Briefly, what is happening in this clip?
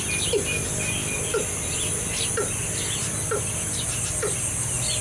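Watercock calling.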